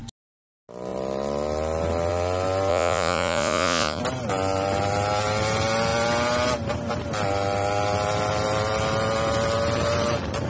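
Motorcycle engine accelerating hard through the gears: its pitch climbs steadily, drops briefly at each gear change about two and a half, five and a half and eight and a half seconds in, then climbs again.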